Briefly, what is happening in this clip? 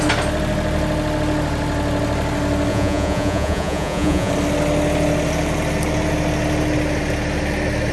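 Compact tractor engine running steadily while its grapple sets a log down.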